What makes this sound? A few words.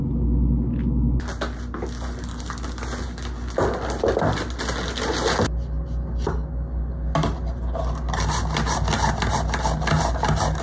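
vegetable slicer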